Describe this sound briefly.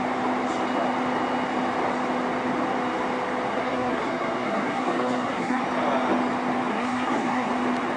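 Onboard running sound of a JR East E531 series electric train heard inside its motor car: a steady rumble of wheels on rail with the held whine of the VVVF inverter-driven traction motors.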